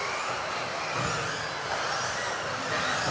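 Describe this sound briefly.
Several electric off-road RC cars racing together, their motors whining in pitches that rise and fall as they accelerate and brake, over a steady hiss of tyres on the floor.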